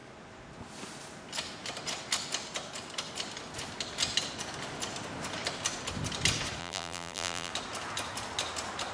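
Hydraulic shop press being hand-pumped to bring its ram down onto the socket that sits on a new wheel bearing, making a run of sharp, irregular clicks several times a second that starts about one and a half seconds in.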